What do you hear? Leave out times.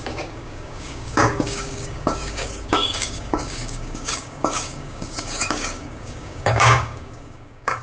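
Wooden spatula scraping and knocking roasted gram flour out of a non-stick kadhai into a wide steel plate: irregular knocks and scrapes of wood on metal.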